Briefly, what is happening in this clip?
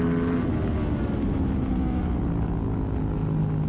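Sport motorcycle engine at speed on a race track.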